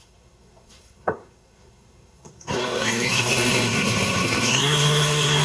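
KitchenAid stand mixer switched on about two and a half seconds in, its motor whine rising as it spins up. About two seconds later it steps up to a higher speed and runs steadily. There is a single light knock before it starts.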